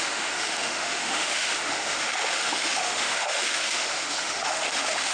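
Water sloshing and splashing as people wade in a river and grope under the surface with their hands, over the steady rush of the flowing river.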